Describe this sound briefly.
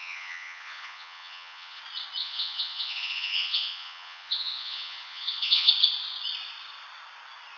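Night forest ambience: faint, high chirping and rapid trilling calls of small night animals over a steady hiss.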